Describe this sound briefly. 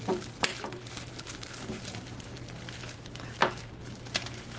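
Plastic packaging crinkling and rustling as it is handled, with scattered small clicks and knocks from a power cord being untangled, two of them sharper.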